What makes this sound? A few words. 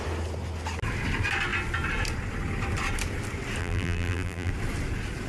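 engine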